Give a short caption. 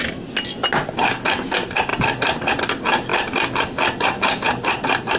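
Metal-on-metal tapping and clinking of workshop tools on steel vise parts.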